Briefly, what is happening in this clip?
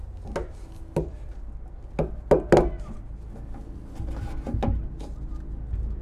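Flexible corrugated plastic hose being pushed and twisted onto a plastic diverter valve fitting in a downspout: scattered plastic knocks, clicks and rubbing, with a few short squeaks, over a low rumble.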